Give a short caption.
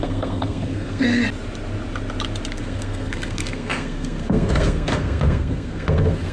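Irregular light clicks and taps of cups and small objects being handled on a countertop by an espresso machine.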